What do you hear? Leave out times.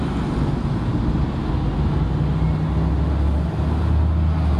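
Single-deck diesel buses running in town street traffic: a low engine hum with tyre and traffic noise. The sound changes abruptly several times.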